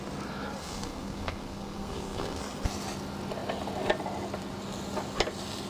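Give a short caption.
Fish lula-kebabs on skewers sizzling over hot charcoal, with fat dripping from them onto the coals and a few sharp crackles.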